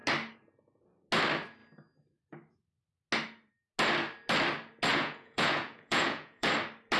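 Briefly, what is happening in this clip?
Hammer blows, metal on metal with a short ring, knocking a U-joint bearing cap out of the CV head yoke of a Ford F-250 drive shaft.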